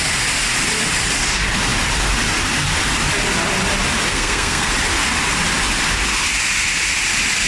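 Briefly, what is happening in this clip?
Artificial waterfall pouring close by: a steady, loud hiss of falling water splashing onto rock and the wet ground below.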